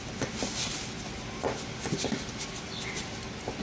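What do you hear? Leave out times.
Dry pancake mix poured from a cardboard box into a glass measuring cup: a faint rustling hiss of powder, in short spells, with scattered small clicks and taps.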